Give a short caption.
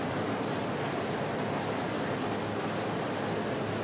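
Loud, steady rushing noise with a faint low hum underneath, cutting in and out abruptly.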